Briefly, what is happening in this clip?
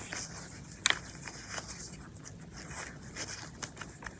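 Shoelaces being pulled and tied on mesh sneakers.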